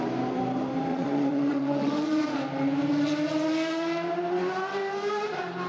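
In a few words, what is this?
race car engine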